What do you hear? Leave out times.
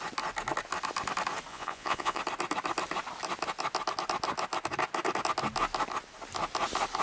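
Hand file scraping across the edges of a milled aluminium part in quick back-and-forth strokes, deburring it, with two short pauses.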